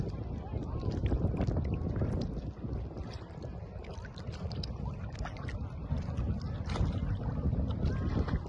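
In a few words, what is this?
wind and water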